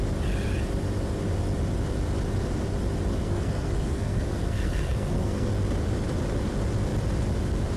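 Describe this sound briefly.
Bajaj Dominar's single-cylinder motorcycle engine running at speed under the rider.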